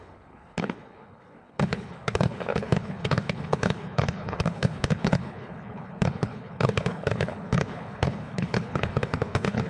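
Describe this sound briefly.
Daylight fireworks display: aerial shells bursting overhead in rapid volleys of sharp bangs and crackles.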